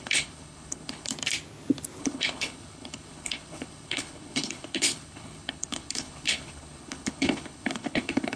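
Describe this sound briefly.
Long acrylic fingernails tapping on a hard, glossy plastic face mask.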